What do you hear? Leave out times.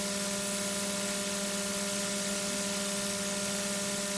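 Steady electrical hum made of several fixed tones, over a constant hiss, unchanging throughout: background noise of the nest-box webcam's audio feed.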